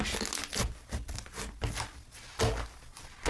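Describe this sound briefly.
Hands squeezing and kneading a large mass of thick, fluffy white slime: air pockets squish and pop in a dense, irregular run of sharp crackles and dull thuds.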